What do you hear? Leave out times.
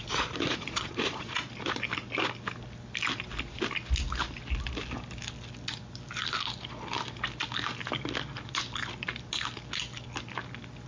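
Close-up crunching and chewing of KFC extra crispy fried chicken: crisp breading crackling under the teeth in short bursts.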